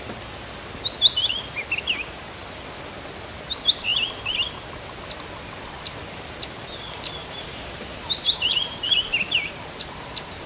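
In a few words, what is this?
bird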